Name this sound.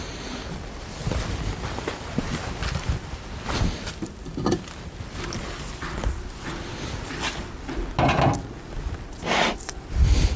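handling noise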